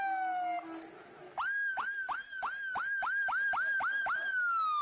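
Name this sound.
police siren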